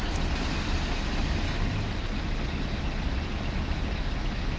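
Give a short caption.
Fire engine's diesel engine idling in the station bay, a steady low rumble under a constant wash of noise.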